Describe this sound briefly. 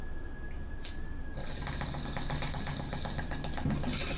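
Straight-tube glass bong being hit: a lighter clicks.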